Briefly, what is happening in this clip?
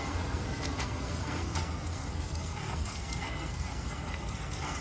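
Oxy-acetylene welding torch flame hissing steadily as it welds a patch over rusted-through sheet steel on a car's wheel arch.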